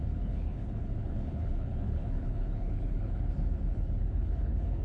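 Steady low engine and road rumble of a moving tour vehicle, heard from inside the cabin.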